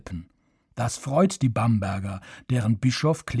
hornburg - vor der kirche
Produktion: Deutschlandradio Kultur/Norddeutscher Rundfunk 2009
Hornburg, Germany